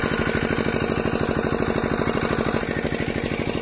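A small engine running steadily with a rapid, even putter of about a dozen beats a second.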